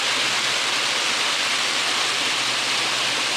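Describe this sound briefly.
Small mountain stream running over rocks and little cascades, a steady hiss of water.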